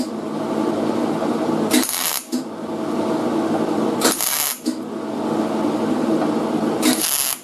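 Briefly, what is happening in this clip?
MIG welder stitch-welding a butt joint in auto body sheet metal.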